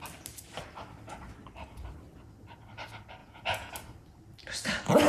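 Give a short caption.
Toy poodle panting.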